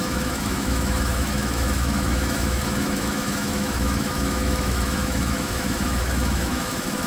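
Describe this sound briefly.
Pressure washer running steadily: a motor hum under the hiss of the high-pressure water spray hitting a rug.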